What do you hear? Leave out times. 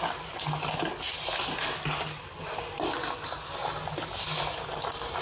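A metal ladle stirring thick black glutinous rice porridge in a metal pot. It knocks and scrapes against the pot now and then at irregular intervals over the bubbling boil, as corn flour slurry is stirred in to thicken it.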